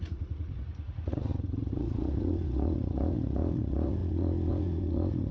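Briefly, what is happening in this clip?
Small dual-sport motorcycle engine idling with an even pulse.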